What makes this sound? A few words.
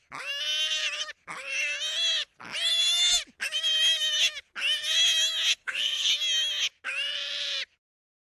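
animal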